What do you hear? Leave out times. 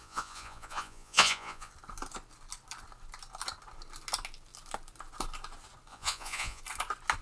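Hardened epoxy resin being peeled and popped out of a silicone five-channel split pour cup: irregular crackling, snapping and peeling as the cured resin comes away from the flexed silicone.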